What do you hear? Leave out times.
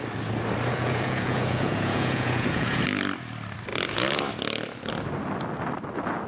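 Sidecar motocross outfit's engine revving hard.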